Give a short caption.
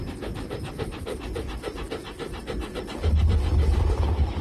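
Shiba Inu panting quickly and faintly.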